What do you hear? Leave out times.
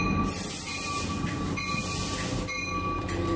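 Shoreline East commuter train, hauled by a GP40-3H diesel, arriving and braking at the station.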